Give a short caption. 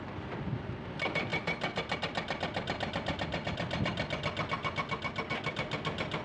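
Caterpillar 320B excavator's diesel engine running.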